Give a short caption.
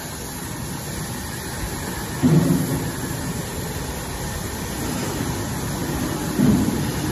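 Steady hiss of an oxy-fuel gas cutting torch burning through thick steel plate.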